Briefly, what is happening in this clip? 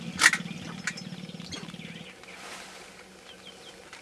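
Sharp-tailed grouse on a dancing ground.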